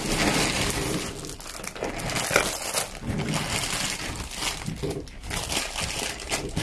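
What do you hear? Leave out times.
Thin clear plastic packaging crinkling and rustling as wrapped items are handled and laid down.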